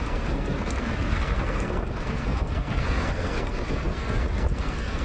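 Wind buffeting an action camera's microphone on a mountain bike moving at speed over a dirt-and-gravel road, a steady rushing rumble with faint scattered clicks from the tyres and bike rattle. It gets a little louder near the end.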